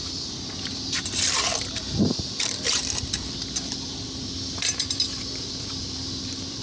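Knife clicking and scraping against a concrete pier surface while a stingray's fins are cut off, in a few short clusters of sharp clinks, the last a quick run of four. A steady low hum runs underneath.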